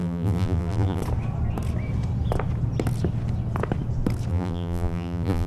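Slow, irregular footsteps of padded slippers on a concrete floor, soft scuffs and taps a second or so apart, over a steady low hum.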